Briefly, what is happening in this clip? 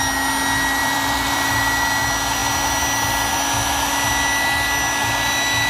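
Vintage AEG UHB 10 electric drill motor running unloaded at full speed with a steady high whine, working again on replaced carbon brushes with its gearbox freshly greased.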